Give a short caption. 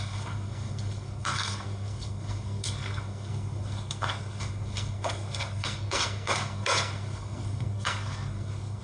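Spoon stirring a chopped marinade in a clear food chopper bowl, scraping and clicking against the sides in irregular strokes.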